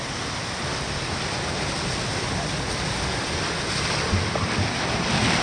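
Surf washing on the shore, with wind buffeting the microphone in low rumbles and thumps; the wash grows a little louder near the end.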